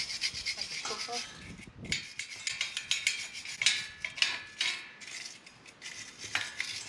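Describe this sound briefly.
Hand-held steel wire brush scrubbed back and forth over a rusted ornamental iron door grille, in quick, irregular scratchy strokes that take off the worst of the rust.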